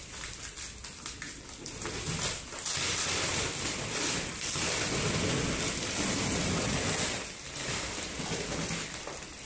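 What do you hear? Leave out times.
Clear plastic wrapping film crinkling and rustling in irregular bursts as it is cut and pulled off a rolled mattress.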